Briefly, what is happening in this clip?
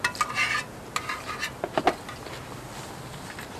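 Spoons and chopsticks clinking and scraping irregularly against bowls and the cast-iron sot-ttukkeong cauldron lid while eating, with food sizzling on the hot lid underneath.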